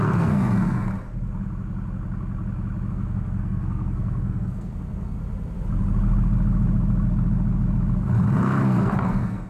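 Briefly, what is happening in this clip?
Mercedes-AMG GT's 4.0-litre twin-turbo V8 idling through its quad exhaust.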